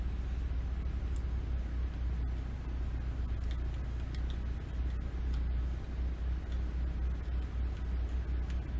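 Steady low hum and rumbling background noise, with a few faint keyboard key clicks.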